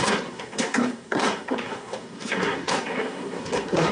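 Kitchen door or drawer being opened and shut and things handled inside it: a run of about five sharp knocks and clatters with rustling between, the last about three and a half seconds in among the loudest.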